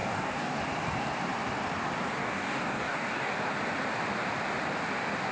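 Fast-flowing river running over rapids: a steady, even rush of water.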